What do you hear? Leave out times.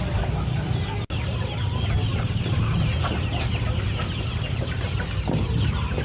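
Chickens clucking on and off in a farmyard.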